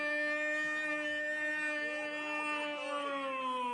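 A man's loud, drawn-out goal shout: one long held note that slides down in pitch near the end, as the breath runs out.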